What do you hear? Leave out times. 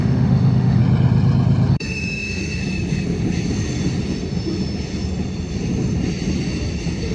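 Diesel-electric freight locomotives passing at close range, their engines giving a steady low hum.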